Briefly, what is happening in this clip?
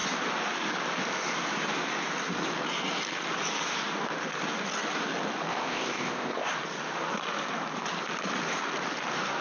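Ice hockey play: a steady hiss of skate blades scraping the ice.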